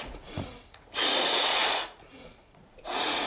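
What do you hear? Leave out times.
A person blowing up a latex balloon by mouth: three long, breathy puffs of air into the balloon, with quieter breaths taken in between, the last puff shorter.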